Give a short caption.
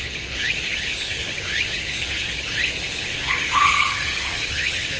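Outdoor ambience of small birds chirping rapidly over a steady insect chorus.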